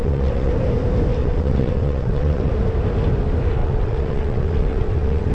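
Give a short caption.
A car driving on a paved road: steady low rumble of wind and road noise with a wavering engine hum.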